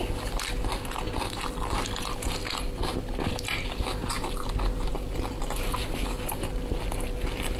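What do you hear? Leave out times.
Close-up chewing of boiled dumplings, with crisp crunching bites into a raw green onion stalk.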